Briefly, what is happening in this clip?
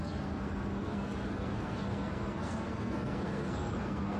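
City street ambience: a steady hum of distant traffic.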